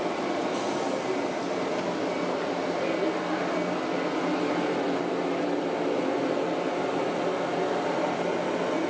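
Steady hum of electric commuter trains standing at station platforms, mixed with the even background noise of the station.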